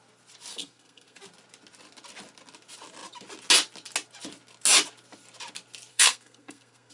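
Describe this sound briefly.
Clear packing tape being pulled off the roll in short, sharp rips and pressed down onto a foamboard wing to reinforce the elevon hinge, with handling clicks and taps between the rips.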